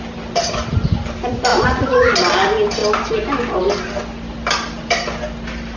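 A metal ladle stirring thick chicken stew in a stainless steel pot, scraping and clinking against the pot in repeated strokes. A brief wavering tone sounds in the middle.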